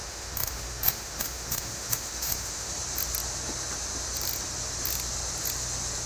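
Small, irregular metallic clicks and taps of a hand wrench as an ATV battery hold-down bracket is fastened, over a steady high-pitched insect drone.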